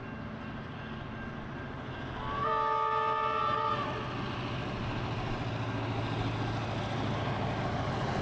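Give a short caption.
Victorian Railways T class EMD diesel locomotive hauling a freight train as it approaches and passes, its engine drone growing louder.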